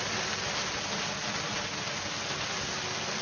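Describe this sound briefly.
Hail falling steadily, small hailstones hitting stone paving in a dense, even hiss.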